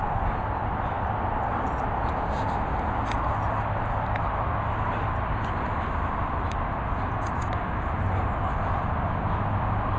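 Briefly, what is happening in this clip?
Steady rushing outdoor background noise, with scattered faint clicks and taps.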